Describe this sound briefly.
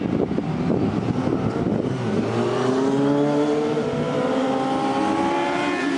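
Sport motorcycle engines racing on a circuit, their pitch climbing and falling again and again as the bikes accelerate out of corners, shift gear and pass by.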